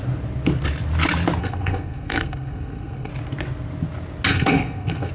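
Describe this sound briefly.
Light clicks and rustles of hands handling craft tools and trim on a tabletop, rummaging through a pile of scissors and paper strips.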